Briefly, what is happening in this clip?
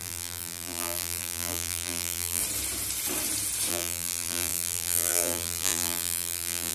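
Okra pieces sizzling in hot oil in a kadai.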